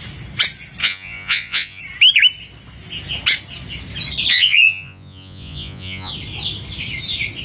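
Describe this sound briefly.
Sooty-headed bulbul (kutilang) singing. Separate sharp calls come first.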